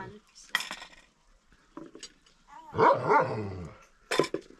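A dog barking: a call dies away at the start, a loud bark or yelp comes about three seconds in, and a sharp short sound follows near the end.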